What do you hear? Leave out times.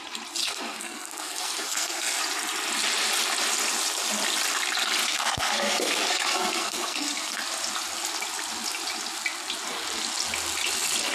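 Hot oil in an aluminium kadai sizzling as handfuls of masala-coated bitter gourd are dropped in to deep-fry.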